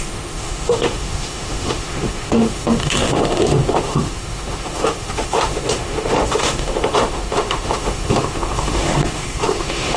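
A Siberian Husky and a Springador playing on a hard tiled floor: scattered clicks and pattering of claws, with scuffling and mouthing sounds, and one sharper knock a little under two and a half seconds in.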